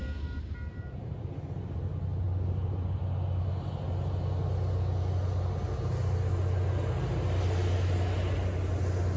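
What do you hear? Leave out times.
MBTA commuter rail diesel locomotive running with a steady low engine drone as it slowly moves a set of passenger coaches past.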